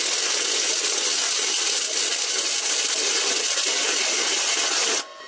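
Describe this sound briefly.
Electric arc welding on the steel sledgehammer head.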